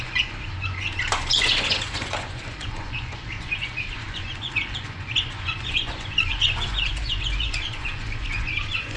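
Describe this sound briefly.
Many birds chirping densely and without pause over a low steady hum. Three louder brief bursts come through.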